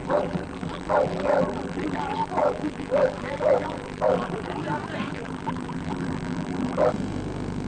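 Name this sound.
dog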